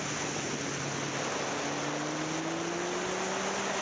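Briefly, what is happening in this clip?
Motorcycle engine running under way.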